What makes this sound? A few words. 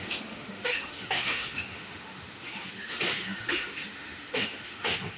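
train wheels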